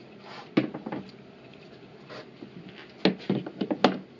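A few sharp knocks and clatters of hand tools being handled in a plastic parts tray. One cluster comes about a second in, and a quicker run of knocks comes near the end.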